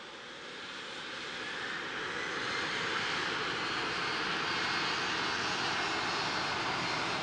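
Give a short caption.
Embraer E190's twin GE CF34-10E turbofan engines.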